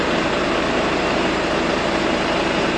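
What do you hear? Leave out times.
Truck engine running steadily to drive its truck-mounted loader crane, with a hum from the crane's hydraulics that shifts pitch a few times as the crane is worked.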